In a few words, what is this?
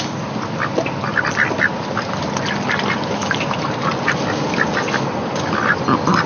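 duck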